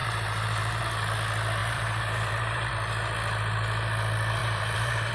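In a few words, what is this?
tractor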